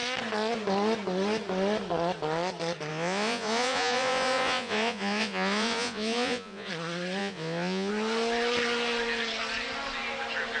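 Turbocharged Nissan SR20 four-cylinder engine in a Mazda RX-7 FD3S drift car during a burnout. The revs swing up and down about twice a second over the screech of spinning tyres. About seven and a half seconds in, the engine pulls up and holds steady at high revs.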